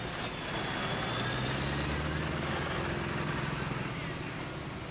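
Diesel engine of a heavy truck tractor unit pulling away slowly. It gets louder about one and a half seconds in and fades as the truck moves off, with a thin high whistle above the engine note.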